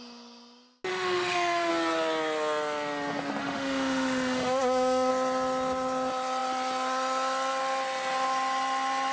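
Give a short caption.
Sport motorcycle engine held at high revs during a burnout, its pitch steady and edging up, over the hiss of the spinning rear tyre.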